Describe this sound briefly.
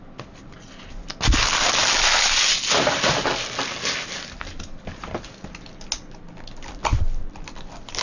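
Foil trading-card pack wrappers crinkling and tearing as packs are opened and crumpled by hand.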